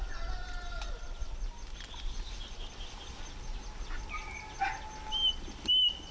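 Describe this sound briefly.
Birds calling.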